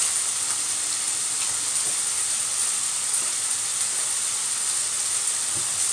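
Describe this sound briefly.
A steady high hiss with a few faint scattered clicks.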